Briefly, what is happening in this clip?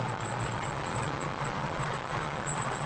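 Model freight train of container wagons running past on the layout's track: a steady rumble of wheels and motor.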